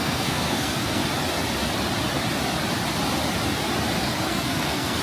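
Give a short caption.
Kegon Falls and the cascading rapids below it: a steady rushing of falling and tumbling water that does not change.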